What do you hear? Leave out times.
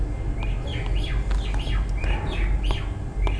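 Birds chirping in the background.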